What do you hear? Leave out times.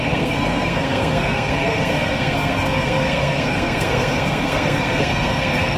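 Airbus A319 jet engines at low taxi power as the airliner taxis in close by. A steady rushing noise with a high whine held throughout.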